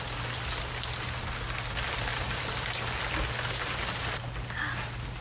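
Steady rain falling outside an open doorway: a dense, even hiss with scattered small drip ticks. The hiss suddenly gets quieter about four seconds in.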